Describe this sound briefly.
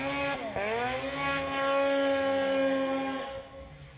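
Snowmobile engine revved up and down again and again in quick bursts while its track churns through deep powder snow. The revs hold steady for a couple of stretches.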